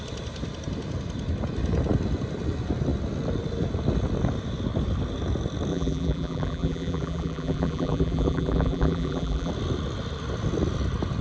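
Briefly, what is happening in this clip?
Kubota M6040SU tractor's diesel engine running steadily under load as it drives a rotary tiller through wet paddy mud.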